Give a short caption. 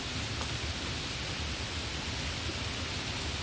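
Steady rain falling: an even, continuous hiss with the odd faint drop tick.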